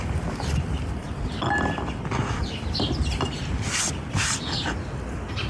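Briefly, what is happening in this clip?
Peeled garlic cloves dropping into a ceramic bowl.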